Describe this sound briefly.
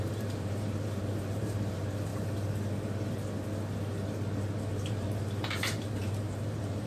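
A steady low hum fills a small tiled bathroom, with faint trickling and dripping of water in the washbasin around the wet dog.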